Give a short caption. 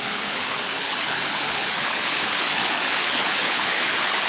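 Mountain stream rushing over small rocky cascades.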